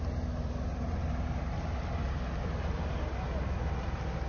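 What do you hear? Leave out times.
Combine harvester's diesel engine running with a steady, deep drone while the machine cuts a standing mustard crop.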